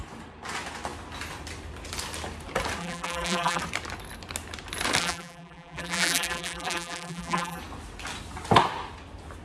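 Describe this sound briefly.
Cardboard flat-pack packaging and a plastic bag of small fittings being handled, rustling and crinkling in irregular bursts.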